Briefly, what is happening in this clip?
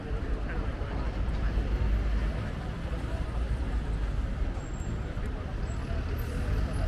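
City street traffic with people talking nearby.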